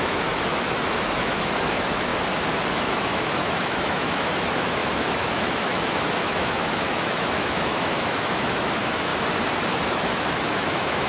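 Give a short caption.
Small river waterfall spilling over rocks: a steady, even rush of falling water.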